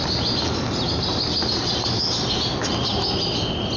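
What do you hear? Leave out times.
Small birds chirping and twittering continuously, with a few longer held whistled notes, over a steady low background rumble.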